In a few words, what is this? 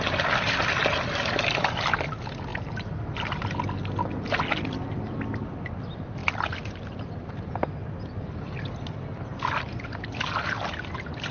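running water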